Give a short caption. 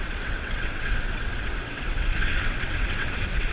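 Mountain bike rolling along a dirt track, a steady rumble of tyres and bike noise mixed with wind buffeting the camera microphone.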